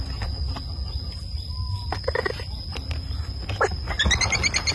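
Short high-pitched animal calls: a few quick squeaks about two seconds in, a sharp falling squeak near four seconds, then a fast run of chirps, over faint clicks.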